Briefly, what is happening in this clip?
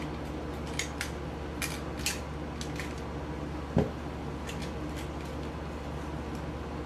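Small sharp metallic clicks and taps from needle-nose pliers and handled metal parts of a vintage video camera's chassis, scattered through.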